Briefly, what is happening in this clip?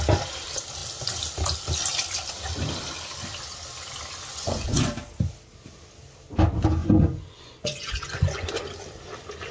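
Tap water running into a plastic bowl of wheat grain in a stainless steel sink, in two long stretches with a quieter gap between, broken by a few sharp knocks as the bowl is handled.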